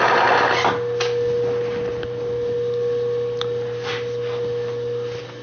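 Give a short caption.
Milling machine drilling a small pilot hole in a motorcycle shift shaft.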